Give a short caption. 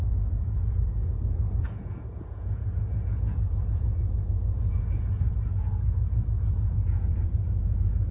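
Freight train of covered hopper cars rolling slowly past, a steady low rumble with a few brief sharp clicks from the wheels and couplings.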